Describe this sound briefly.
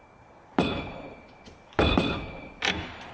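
Hammer blows, about five sharp strikes at uneven intervals, each leaving a short metallic ring.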